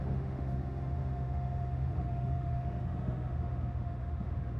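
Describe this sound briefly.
Suzuki Grand Vitara driving on a gravel road: a steady engine hum with a constant whine above it, over tyre noise and small ticks from stones under the wheels.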